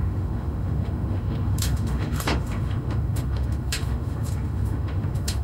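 Close-miked eating sounds: chewing with the mouth closed and fingers mixing food on a plate, heard as scattered soft wet clicks over a steady low hum.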